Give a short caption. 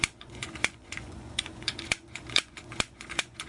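Long-reach utility lighter clicking over and over, its trigger igniter snapping at uneven intervals, sometimes in quick pairs, while lighting the burners under a live steam locomotive's boiler.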